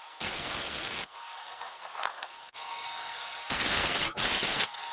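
Chicago Electric 125-amp flux-core wire welder arc crackling in two short welds of about a second each, one about half a second in and one near four seconds in, the second broken briefly midway. The welder is set to maximum current.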